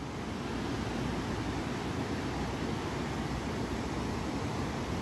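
Small river waterfalls cascading over rock ledges, a steady, even rushing of falling water.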